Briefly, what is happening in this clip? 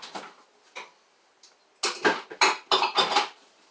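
Kitchen clatter of utensils and dishes: a few faint knocks.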